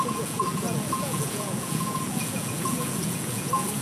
Platak, M. Pribenis, flock of sheep